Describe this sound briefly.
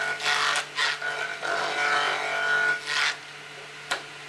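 Electric bench planer (jointer) cutting hardwood boards: a loud, dense whirring rasp with a whine while a board is pushed across the blades.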